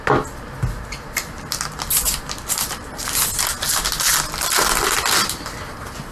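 Hockey trading cards being handled and sorted, sliding and rustling against each other in a series of short swishes, the loudest a little past the middle.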